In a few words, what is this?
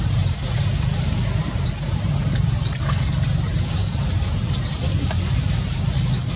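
bird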